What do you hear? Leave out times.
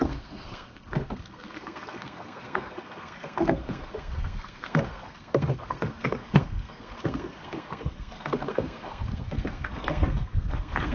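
Small waves slapping and knocking irregularly against the hull of a small fishing boat, over a steady rush of wind and water.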